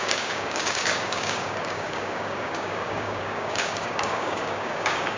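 Plastic piping bag rustling and crinkling as cream is scraped into it with a palette knife, in a run of short crackles over the first second and a half, then a few more near the end.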